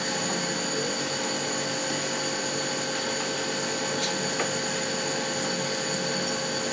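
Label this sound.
electrical hum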